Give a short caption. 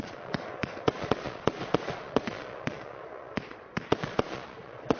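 A J-Fireworks Golden Dream 45-shot, 25 mm firework battery firing shot after shot, with a dense run of pops and crackling from the bursting strobing willow stars that keeps going without a break.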